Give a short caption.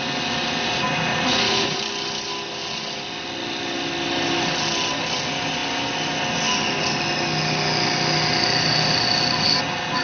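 STYLECNC STL3080 mini CNC wood lathe running, its spindle turning a small wooden blank while the turret-mounted cutter shaves it, a steady machine whine mixed with the scraping of the cut.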